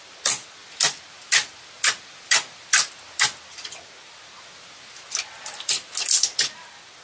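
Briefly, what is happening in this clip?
Slime squeezed and pressed by hand, giving sharp wet clicks and pops as air pockets burst, at times in a steady run.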